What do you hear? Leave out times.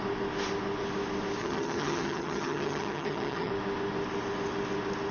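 KiHa 25 diesel railcar under way, heard from on board: its diesel engine runs at a steady pitch over the constant rumble of the wheels on the rails.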